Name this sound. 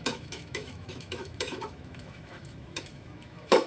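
spoon and pan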